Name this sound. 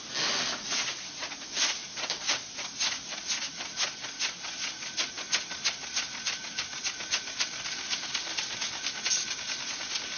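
steam jets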